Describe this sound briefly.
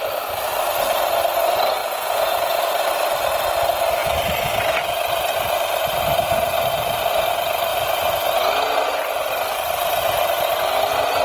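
Radio-controlled model trucks and machines working: a steady mechanical whine with rattling, and a few short rises and falls in pitch.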